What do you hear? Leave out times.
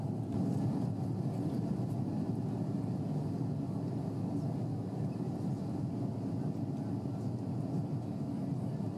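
Steady jet engine and airflow noise of an Airbus A330 heard inside the cabin as it climbs out after takeoff.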